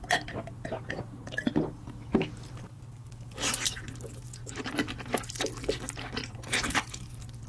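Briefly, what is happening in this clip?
Close-miked eating sounds: wet slurping and chewing of spicy buldak fire noodles topped with corn cheese, full of quick mouth clicks and smacks, over a steady low hum.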